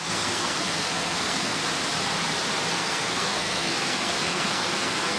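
Steady, even hiss of background noise on an underground metro platform, with no distinct events.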